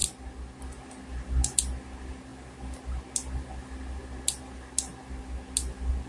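Computer mouse clicking about ten times at irregular intervals, quiet, over a low rumble and faint hum.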